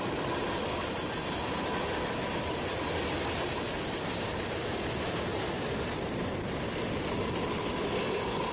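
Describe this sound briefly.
Freight train cars, open and covered hoppers, rolling steadily through a level crossing.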